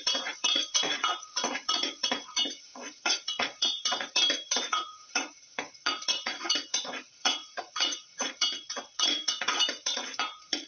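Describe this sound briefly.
Garlic cloves sizzling in hot oil in a steel pan with a steady hiss.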